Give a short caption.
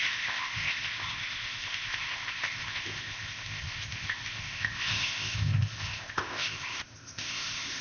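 Chicken pieces sizzling as they fry in hot desi ghee in a nonstick frying pan, with a spatula scraping and knocking against the pan as they are stirred.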